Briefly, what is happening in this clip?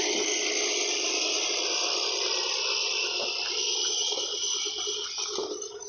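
Traxxas TRX-4 Sport RC crawler's electric motor and geared drivetrain whining steadily while it drives, with a hiss over it.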